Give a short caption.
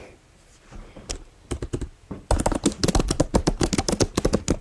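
Rapid typing on a computer keyboard in several long bursts, with short pauses between them.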